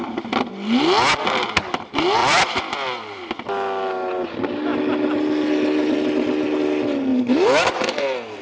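Lamborghini Aventador LP700-4's V12 revving through an aftermarket Fi Exhaust valved exhaust, very loud: a string of quick blips with sharp cracks between them, then a rev held steady for about three seconds that falls away, and one more sharp blip near the end.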